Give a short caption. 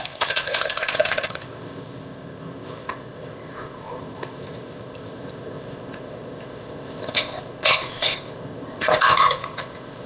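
A utensil clinking and stirring in a bowl: a few sharp taps.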